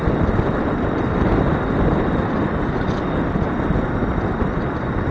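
Steady loud rush of wind buffeting the microphone, with road noise, while riding pillion on a moving small motorcycle.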